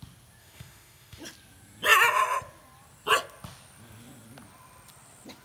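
Dog barking twice: a longer bark about two seconds in and a short sharp one about a second later.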